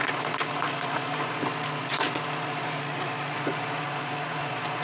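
Small hard-plastic clicks and taps as 3D-printed stator vanes are handled and fitted into a printed compressor casing: two sharp clicks close together near the start and another about two seconds in, with fainter ticks after, over a steady low hum.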